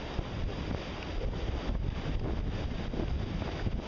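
Steady wind buffeting the microphone over the rush of choppy sea and breaking waves.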